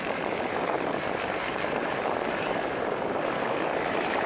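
Steady drone of motorboat and jet-ski engines on the water, blended with the general noise of a crowded beach.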